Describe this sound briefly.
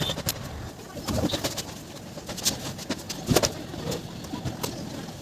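Light clicks and rustling as insulated wires are pushed and twisted by hand. A bird coos a few times.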